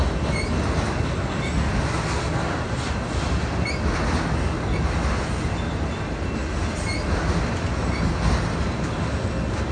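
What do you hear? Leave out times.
Freight train of autorack cars passing, its steel wheels rolling steadily over the rails.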